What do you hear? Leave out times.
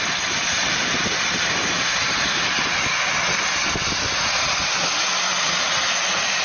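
Small saddle-tank steam locomotives working a freight train: a steady hiss of escaping steam.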